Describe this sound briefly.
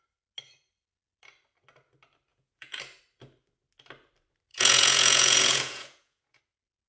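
Skil 12V impact driver on its low-speed setting hammering a bolt on a torque-test rig.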